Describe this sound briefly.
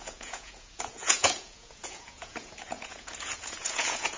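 Small cardboard box being opened and handled by hand: a few sharp clicks and taps.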